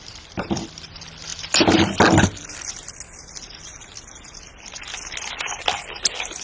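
Wire cutters snipping through the wire stem of a floral pick: a short rustle and one sharp snap about two seconds in. Faint crinkling of the paper wrap being stripped off the wires follows near the end.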